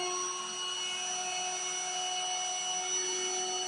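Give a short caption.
CNC router spindle whining steadily as it routes grooves into a laminated MDF cabinet panel.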